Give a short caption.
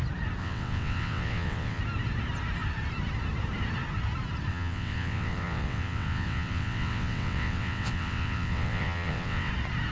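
A large flock of snow geese calling in flight, a dense continuous chorus of honks.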